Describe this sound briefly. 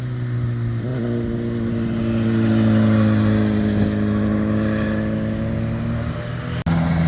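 Cars and motorcycles driving past one after another through a hairpin bend, each engine's note rising and falling in pitch as it throttles through the curve and pulls away. The sound changes abruptly several times as one passing vehicle is cut to the next.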